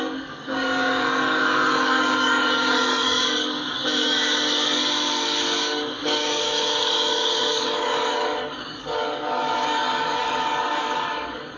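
Freight diesel locomotive air horn sounding a multi-note chord in a series of long blasts with brief gaps, the warning for the grade crossing, over the passing train's running noise.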